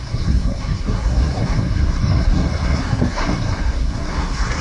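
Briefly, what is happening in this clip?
Wind buffeting the microphone of a skier moving downhill, over the hiss of skis sliding on packed snow.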